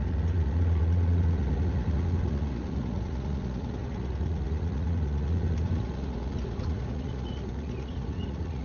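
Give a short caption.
Off-road buggy engine running steadily while driving.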